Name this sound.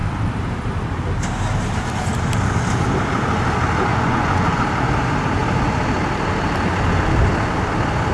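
ambulance engine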